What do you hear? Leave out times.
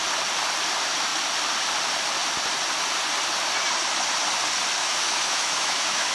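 Waterfall and its cascades pouring steadily over rocks: a continuous, even rush of falling water.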